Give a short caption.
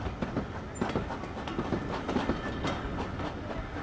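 Steam-hauled passenger train of coaches rolling past and away, wheels rumbling and clattering over the rail joints.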